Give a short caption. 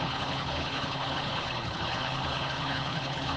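Small boat's engine running at low speed, a steady hum under a broad hiss, which starts and cuts off abruptly.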